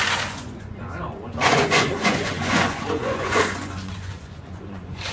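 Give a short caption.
Indistinct voices talking in short stretches, over a steady low hum.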